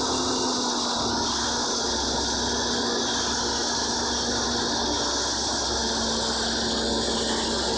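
Ajax Argo 4000 self-loading concrete mixer running, its diesel engine and machinery making a loud, steady mechanical noise with a steady whine underneath.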